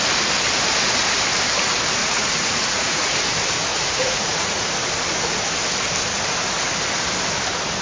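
Steady, even rushing hiss, with a few faint clicks near the end.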